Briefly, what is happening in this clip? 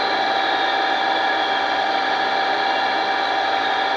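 G-scale model of a Rhaetian Railway Ge 6/6 electric locomotive running, its ESU sound decoder playing a steady electric-locomotive whine over the whir of the model's drive gears.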